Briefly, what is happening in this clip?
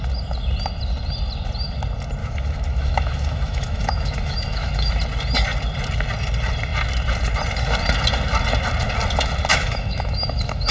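A hand-pulled rickshaw coming up a paved path: irregular clip-clop steps over a low steady rumble, with small high chirps now and then.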